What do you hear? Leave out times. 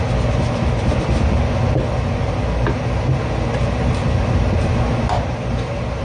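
Steady low mechanical hum in the room, with a few light knocks and clicks as a hand iron is set down and pressed over fabric on a tabletop.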